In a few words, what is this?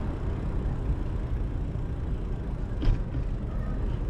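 wind noise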